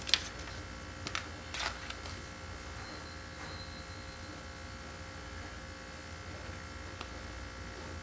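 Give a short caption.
Steady electrical hum and buzz.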